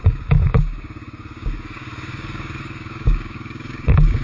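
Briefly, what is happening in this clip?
Honda FourTrax ATV engine running at a low, steady speed, with frequent loud knocks and clatter as the quad jolts along a rough, puddled trail.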